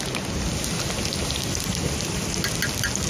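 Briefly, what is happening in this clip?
Small wood fire crackling, with scattered sharp clicks and pops over a steady low hiss.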